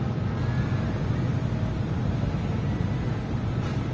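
Steady low engine rumble on a car ferry's vehicle deck while a car drives aboard, with a brief sharp click about four seconds in.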